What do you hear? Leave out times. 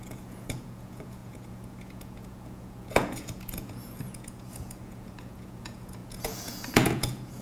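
Aluminium extrusion and metal brackets of a robot chassis being handled and fitted together.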